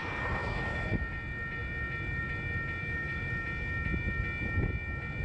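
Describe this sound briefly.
Union Pacific freight train approaching and passing, its lead locomotive sounding the grade-crossing horn pattern: long, long, short, long, each blast louder as it nears. From about the last blast the head-end diesel locomotives go by close at hand, with heavy engine rumble and wheel noise.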